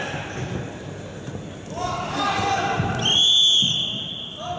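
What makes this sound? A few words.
whistle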